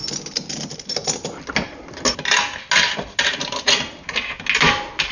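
Irregular metal clicks, taps and scrapes as a metal cable clamp is fitted into a steel electrical box and the charger's cable and wires are pushed through it.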